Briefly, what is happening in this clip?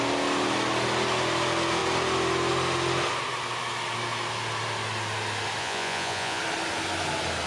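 Chevrolet Tahoe V8 making a full-throttle power run on a chassis dynamometer, running on gasoline.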